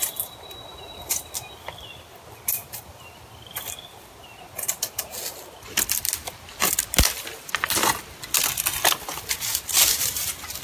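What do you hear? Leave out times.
Dead, dry aspen wood cracking and snapping as a branch is broken off by hand.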